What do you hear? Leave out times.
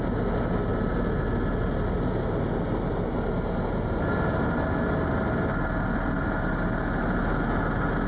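Eurocopter EC130 Ecostar helicopter in flight, heard from inside the cabin: a loud, steady drone of turbine and rotors with a faint whine that shifts slightly a couple of times.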